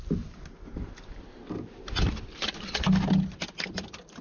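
Irregular knocks and clatter of gear against a small boat, thickest from about two to four seconds in.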